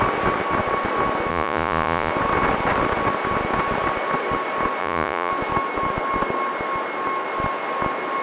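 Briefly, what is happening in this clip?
FPV quadcopter's brushless motors and propellers whining in flight, picked up by the onboard camera with heavy wind rush.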